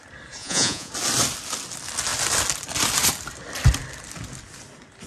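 Irregular crinkling and rustling of something being handled, with one soft thump about four seconds in.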